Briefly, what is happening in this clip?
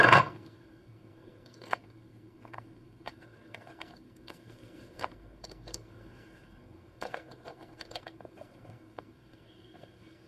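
Small plastic parts being handled and clipped together on a wooden table.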